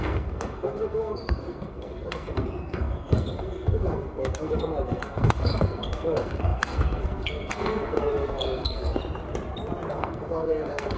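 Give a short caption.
Busy badminton hall: many short sharp racket hits on shuttlecocks and footfalls on the court floor from play on several courts, with voices carrying through the large echoing hall.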